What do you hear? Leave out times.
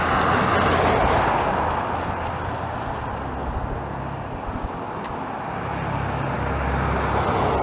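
Road traffic: cars passing on a multi-lane street.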